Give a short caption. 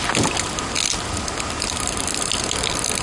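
Water trickling and dripping out of a bullet hole in a plastic gallon water jug, with light ticks from the plastic jug being handled.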